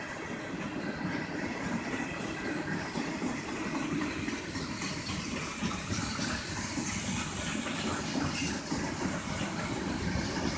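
Freight train of hopper and tank cars rolling past, the steady noise of its wheels on the rails growing gradually louder.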